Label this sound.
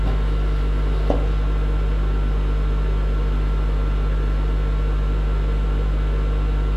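hum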